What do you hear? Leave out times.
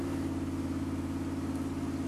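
Small-block Vortec 350 V8 of a 1978 Chevy pickup running under steady throttle while cruising, heard from inside the cab with road noise.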